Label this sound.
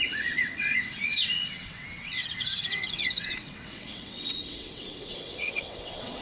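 bird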